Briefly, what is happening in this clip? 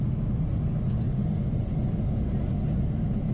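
Boeing 777-300ER cabin noise in cruise: a steady low rumble of airflow and GE90 engines.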